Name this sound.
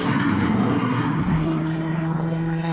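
car engine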